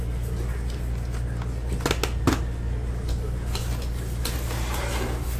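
A stack of Bowman baseball cards flipped through and slid against one another by hand. There are a few short card snaps about one and a half seconds in and a stretch of rustling after four seconds, over a steady low hum.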